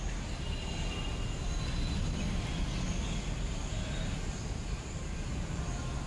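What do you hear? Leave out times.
Steady low background rumble with faint, brief high tones now and then.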